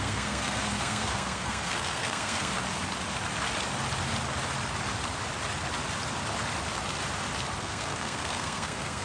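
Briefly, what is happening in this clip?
Fountain jets spraying and splashing steadily into a concrete basin.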